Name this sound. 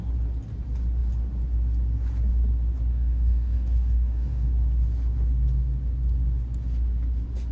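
rumble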